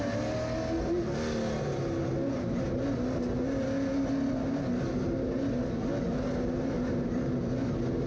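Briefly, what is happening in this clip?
Late model stock car's V8 engine heard from inside the cockpit, running at a nearly steady pitch for long stretches.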